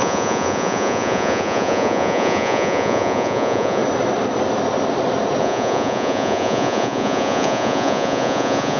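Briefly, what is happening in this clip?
Christ rollover car wash gantry working over the car, heard from inside the cabin: a steady rush of water spray and machinery with a thin high whine.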